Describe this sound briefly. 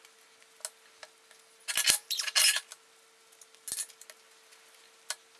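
Small metal hardware and tools clinking, knocking and scraping on a steel workbench as bushes are fitted into suspension arms.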